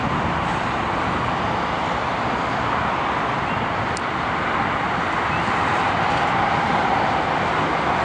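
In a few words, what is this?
jet engine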